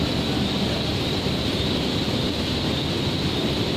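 Steady drone of workshop machinery or ventilation, with a constant high hiss on top.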